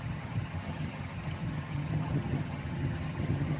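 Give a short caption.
Thunder rumbling over steady rain.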